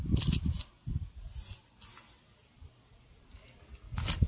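Rustling and scraping from a fillet knife cutting a walleye and from hands moving the fish on newspaper: short bursts in the first second, a few more, a quiet stretch, then more rustling near the end.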